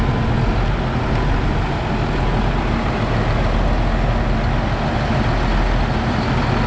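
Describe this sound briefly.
Heavy vehicle engine running steadily at an even pitch, with a low hum.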